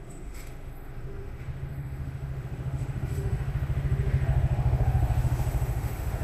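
A motor vehicle's engine running close by with a low, rapidly pulsing rumble. It grows louder to a peak about four and a half seconds in, then eases off.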